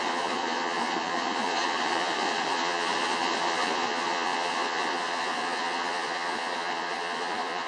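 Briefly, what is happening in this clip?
Electric model train running around its metal track, a steady whirring rumble of motor and wheels.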